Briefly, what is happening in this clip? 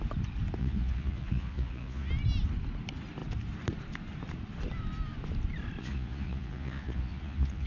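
Footsteps crunching along a sandy beach path, with wind rumbling on the microphone, and faint scattered high chirps over it.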